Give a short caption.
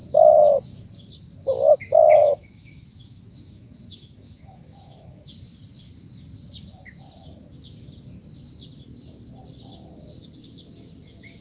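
Spotted dove cooing in low, rolling phrases.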